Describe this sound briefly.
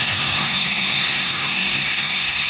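Workshop abrasion: continuous scraping and rasping of a knife part being ground, sanded or filed, over a low hum that drops out and comes back several times.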